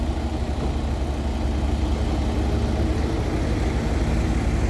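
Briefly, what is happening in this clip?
Diesel engine of a loaded Hyundai dump truck running as it drives away on a dirt track, a steady low rumble.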